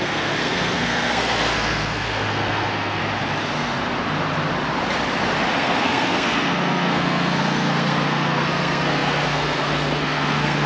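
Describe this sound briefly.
Road traffic on a village street: cars passing, their tyre and engine noise swelling and fading in turn.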